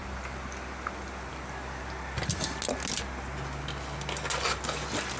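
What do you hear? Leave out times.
Eating sounds.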